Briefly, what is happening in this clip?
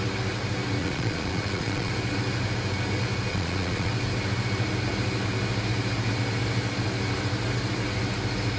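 A steady machine hum, even in level throughout.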